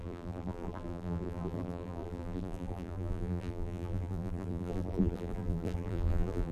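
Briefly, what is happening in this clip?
Underwater ambience beneath river ice: a low, murky water rumble that slowly grows louder.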